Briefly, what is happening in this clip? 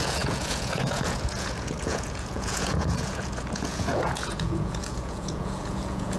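Crinkling of plastic packaging and rustling of a cardboard box as items are handled and lifted out.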